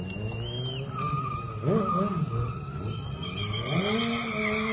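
Motorcycle tyre squealing steadily as the bike spins or skids on the road, with the engine revved up about four seconds in and held high.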